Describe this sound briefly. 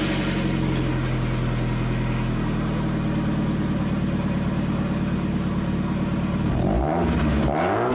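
Mazda Miata's four-cylinder engine heard at the tailpipes through a newly fitted Cobalt twin-tip exhaust.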